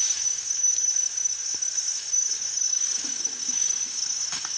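Insects trilling in one steady, unbroken high-pitched drone, with a few faint rustles near the end.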